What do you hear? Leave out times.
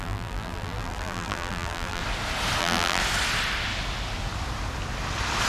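Small waves washing onto a sandy beach.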